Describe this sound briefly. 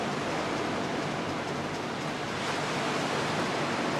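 Steady outdoor ambience.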